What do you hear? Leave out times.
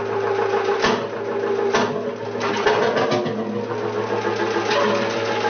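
1918 Jelbart tractor's single-cylinder, two-stroke crude-oil engine running on hit-and-miss governing.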